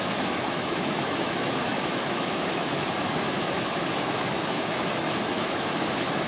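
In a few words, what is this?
creek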